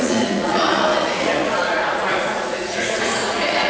Soundscapes > Indoors
LNDN SOUNDS 013
Some snippets of talking recorded in an art gallery in central London. lots of overlapping echoing voices, mostly indecernable. Recorded with a Zoom H6